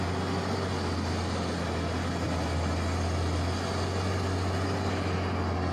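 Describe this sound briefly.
Shacman F2000 dump truck's diesel engine pulling a full load up out of a quarry pit, a steady low drone that grows louder as the truck comes closer.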